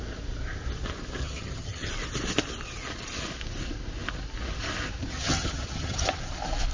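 Dry hay rustling and crackling as a small square bale is carried and pushed onto a stack, with a soft thud about five and a half seconds in as it is set down.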